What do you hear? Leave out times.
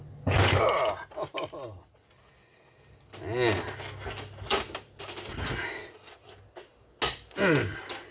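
Screwdriver working out the screws of a Stihl 031AV chainsaw's fuel tank and starter housing, with scattered sharp metallic clicks and tool clatter on the workbench.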